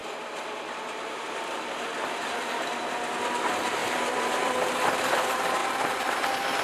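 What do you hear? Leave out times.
ČD class 754 diesel-electric locomotive approaching and passing with its engine running, a steady engine tone growing louder.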